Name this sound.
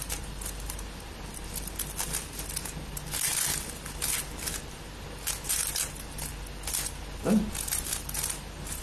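puzzle cube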